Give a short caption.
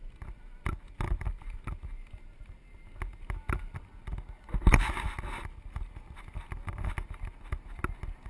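Mountain bike rattling over a rough dirt trail, heard from the handlebars: a constant irregular clatter of knocks and jolts from the frame, chain and tyres over a low rumble.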